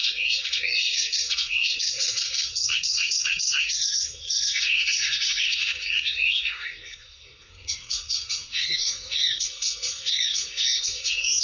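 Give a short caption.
Icterine warbler singing: rapid, varied high notes run together in four long stretches, with short breaks between them.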